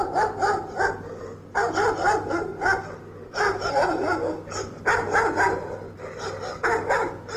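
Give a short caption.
Dog barking in quick runs of several barks, with short pauses between the runs.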